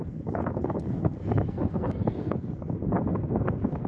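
Gusty wind buffeting the camera microphone, a rough, uneven rumble.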